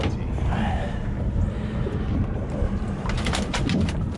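A steady low rumble of wind and water around a small fishing boat, with a cluster of sharp knocks and clicks on the boat near the end, the loudest about four seconds in.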